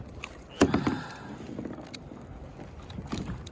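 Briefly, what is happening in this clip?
Splashing and handling noises at the side of a plastic kayak as a hooked rockfish is clamped in a fish-lip gripper at the water's surface and lifted. Scattered clicks and knocks run through it.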